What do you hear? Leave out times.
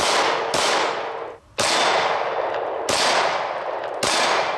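9mm Glock pistol firing Winchester USA Ready +P 124-grain hollow points at a steel silhouette target: about fifteen shots in quick strings, each hit setting the steel plate ringing as the report dies away.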